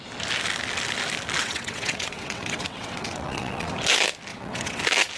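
Clear plastic bag around a packed tent crinkling and rustling as it is handled and pulled at, with louder crackles about four seconds in and again about a second later.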